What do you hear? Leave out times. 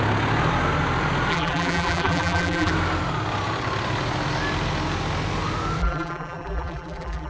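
An aerial ladder fire truck's diesel engine running as it drives slowly past close by, growing louder as it comes near and fading after it passes.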